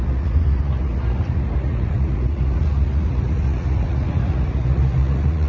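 City street traffic: a steady low rumble of vehicles on the road.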